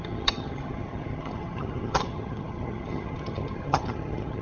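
Three sharp clicks and taps from handling and operating a laptop, the loudest near the end, over a steady low hum.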